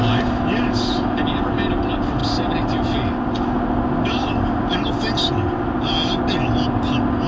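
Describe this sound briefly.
Steady road and wind noise inside a car cruising at about 75 mph on a freeway, with a constant low drone under it.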